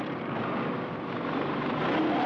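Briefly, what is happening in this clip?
Several motorcycle engines started and running together as a group, loud and steady.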